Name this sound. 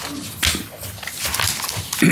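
voice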